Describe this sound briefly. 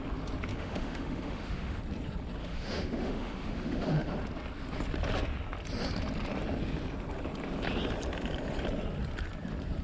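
Mountain bike riding fast down a dry dirt track: wind buffeting the microphone over the steady rumble of tyres on dirt, with scattered knocks and rattles from the bike over bumps and ruts.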